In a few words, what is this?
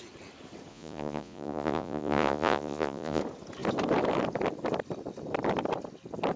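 water pouring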